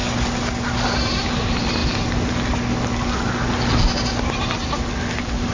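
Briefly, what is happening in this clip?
Goats bleating over a steady low hum.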